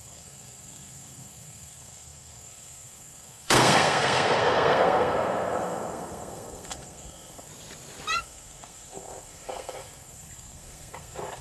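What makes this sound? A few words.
rifle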